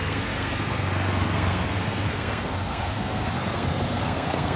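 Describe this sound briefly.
River in flood, a torrent of muddy floodwater rushing past in a steady loud roar. A deep rumble runs underneath: stones thundering as the current rolls them along the bed.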